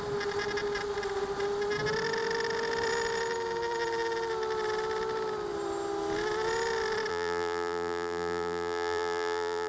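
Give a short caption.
ImmersionRC Vortex racing quadcopter's brushless motors and propellers whining steadily, heard from the onboard camera, the pitch wavering up and down as the throttle changes.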